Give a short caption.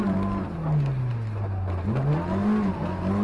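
Lada 2107 rally car's Béreš-built 1.6-litre four-cylinder engine driven hard, heard from inside the cabin. The revs climb and fall over and over through gear changes, dropping sharply several times.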